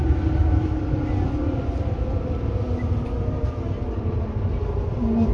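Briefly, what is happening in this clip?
Inside a Tobu 10030 series electric train, heard near the underfloor line breaker: steady rumble of the running train, with a motor and gear whine that falls slowly in pitch as the train slows.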